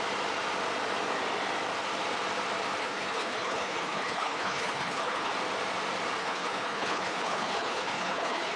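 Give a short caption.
Cockpit noise of a single-engine light airplane in flight: the piston engine and propeller drone steadily, with an even rushing hiss and a low hum, unchanging throughout.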